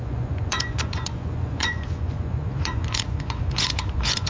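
Hand wrench ratcheting on a metal fitting: a string of irregular sharp metallic clicks and clinks, some ringing briefly, over a steady low hum that comes in just after the start.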